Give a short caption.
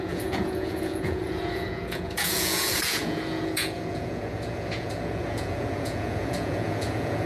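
Steady hum inside a Comet IV rail coach's stainless-steel restroom, broken by about a dozen sharp knocks and clunks at uneven intervals, some coming in close pairs.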